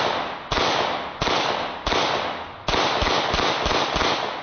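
Glock 19 9mm pistol fired in a string of loud shots, each echoing off, at a steady pace of about one every 0.7 s and then faster in the last couple of seconds.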